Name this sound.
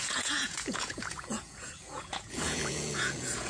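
crocodile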